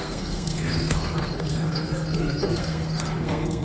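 A person's cough right at the start. Then dogs moving about on a hard tiled floor: scattered claw clicks over a steady low hum.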